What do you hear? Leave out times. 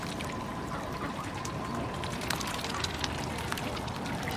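Lake water lapping and trickling softly around swimming mute swans and ducks, a steady wash with scattered small splashes.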